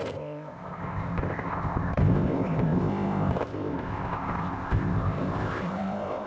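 Mercedes-AMG CLA 45's turbocharged four-cylinder revving up and down several times as the car is driven, with sharp exhaust pops and crackles ('farts') between the revs.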